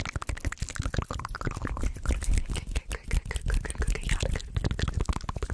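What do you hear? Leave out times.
Fast, wet ASMR mouth sounds close to a microphone: rapid clicking, smacking and popping, with low thumps as breath and lips hit the mic.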